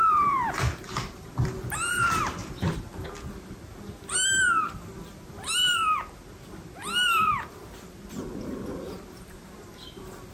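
Young kitten mewing: five high-pitched cries, each rising then falling, about one and a half seconds apart, then stopping about two-thirds of the way through.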